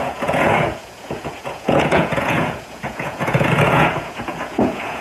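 Scissors slitting packing tape on a cardboard box: rough scratching strokes as the blade drags along the tape and cardboard, with a couple of sharp clicks about two seconds in and near the end.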